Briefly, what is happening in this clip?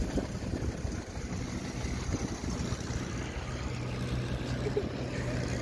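Diesel engine of a Komatsu D31P crawler bulldozer running steadily under load as it tows a stuck crane truck.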